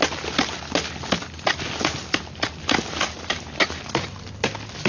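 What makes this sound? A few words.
wood chopping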